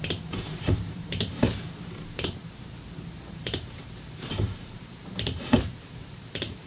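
Computer mouse clicking about ten times at irregular intervals, short sharp clicks as menu items are selected, over a faint low hum.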